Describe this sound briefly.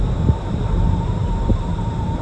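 Gondola cabin riding along its cable: a steady low rumble with a faint wavering whine above it.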